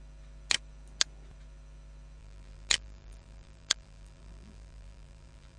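Computer mouse clicking: about five short, sharp clicks at uneven intervals, a couple of them doubled like a press and release, over a faint steady hum.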